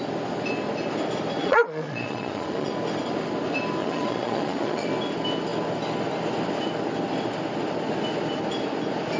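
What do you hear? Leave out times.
Dogs barking in short single barks during rough play, about ten in all, scattered, some in quick pairs or threes, over a steady background hiss.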